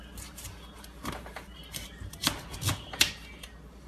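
Paring knife slicing through a raw sweet potato, its blade knocking on the cutting board in about half a dozen sharp clicks at uneven intervals.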